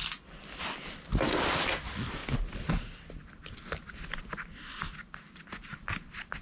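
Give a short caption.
Rustling and handling noises.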